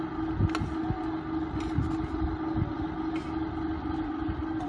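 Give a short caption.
Small electric feed extruder (pellet machine) running.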